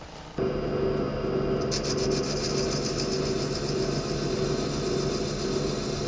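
Schaublin 102 lathe running while a parting tool cuts into a spinning metal workpiece held against the tailstock dead center: a steady scraping cut over the machine's hum. It starts abruptly about half a second in.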